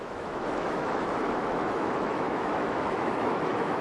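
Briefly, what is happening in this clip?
Rushing water pouring over a river weir.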